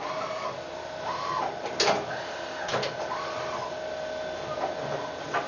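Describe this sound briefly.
Three-spindle CNC machining centre running: repeated short whines that rise and fall in pitch as the axes and spindles move, over a steady hum, with sharp clicks and knocks scattered through.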